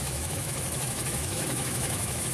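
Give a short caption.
Chevrolet Chevelle SS's V8 idling with a low, steady exhaust note as the car creeps along at walking pace.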